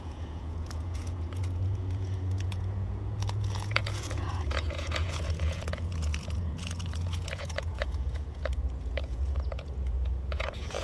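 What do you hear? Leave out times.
Footsteps crunching on dry wood mulch and brushing through shrubs, as irregular crackles and snaps over a steady low rumble.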